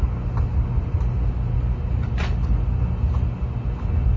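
Idling truck engine: a steady low rumble, with a few faint clicks, the clearest about halfway through.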